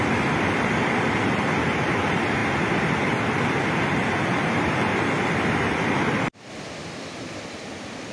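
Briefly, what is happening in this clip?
Thamirabharani river in full flood, fast white water rushing over rocks in a steady loud rush.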